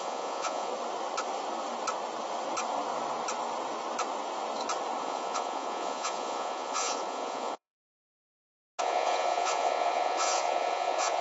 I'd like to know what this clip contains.
Sound effects > Objects / House appliances
A computer hard disk drive failing. It makes clicking, grinding, and whirring sounds. Recorded in 2010. I do not recall what microphone or recorder I used.
computer, whirring, mechanical, hard-drive, motor, hardware